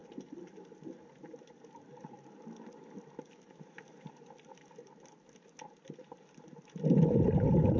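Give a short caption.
Scuba diver breathing through a regulator, recorded underwater.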